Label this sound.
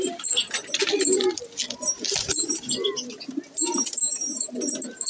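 pigeon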